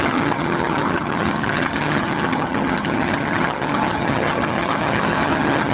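Coach bus engine running as the bus pulls away and drives off, steady throughout.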